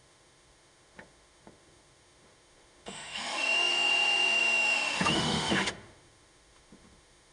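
Power drill running for about three seconds, driving a fastener through a pipe strap into the building's sheet-metal wall; its pitch holds steady, wavers and rises briefly near the end as it seats, then stops. A few faint clicks before and after.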